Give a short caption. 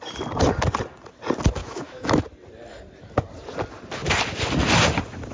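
Handling noise: the recording device's microphone rubbing and bumping against clothing as it is carried or covered. Irregular knocks and clicks come throughout.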